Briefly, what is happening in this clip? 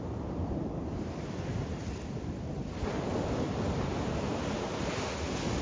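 Ocean surf breaking and washing up a sandy beach, with wind buffeting the microphone.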